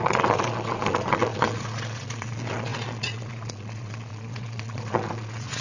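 Eggs sizzling in oil in a small frying pan over a gas burner, with a few scrapes and clicks as the pan is shaken and tossed to flip the eggs over easy; the loudest handling comes about half a second in and again near the end.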